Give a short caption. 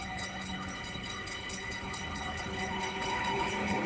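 A container freight train hauled by a Siemens ES 64 F4 electric locomotive approaches and passes.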